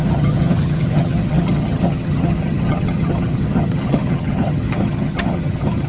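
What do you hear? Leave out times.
A steady low mechanical hum like a machine or engine running at idle, with faint scattered clicks.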